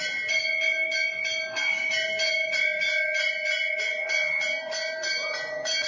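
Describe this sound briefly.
Several large brass temple bells rung by hand together, their clappers striking over and over in rapid, overlapping strokes that merge into a continuous clanging ring.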